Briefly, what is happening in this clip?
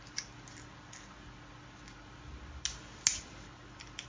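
Irregular small clicks, taps and scrapes of battery cells and their metal tabs being handled.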